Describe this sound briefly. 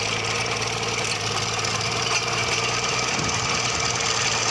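The 125 hp engine of a tractor-based trenching machine runs under load as the digger cuts a trench about 3 ft deep.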